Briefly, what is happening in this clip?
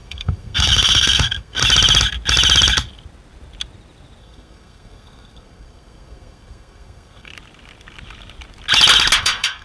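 Airsoft rifle firing bursts on full auto, the rapid shots running together.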